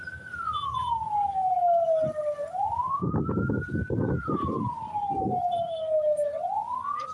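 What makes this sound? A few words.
siren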